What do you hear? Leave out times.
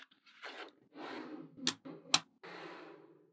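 Small magnetic balls clicking and snapping together as they are set in place.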